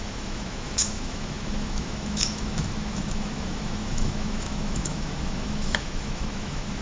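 Computer keyboard keystrokes and mouse clicks: a scattered series of short, light clicks, one sharper click about a second in and a louder one late on, over a steady low hum.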